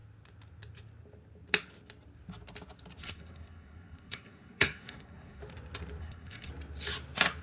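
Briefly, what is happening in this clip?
Small magnetic balls clicking together and scraping as they are snapped into place and pushed around by hand: irregular ticks and short rubs.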